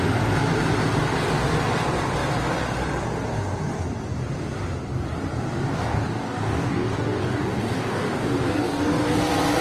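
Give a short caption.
A pack of dirt-track race cars' V8 engines running and accelerating on a start, passing the fence.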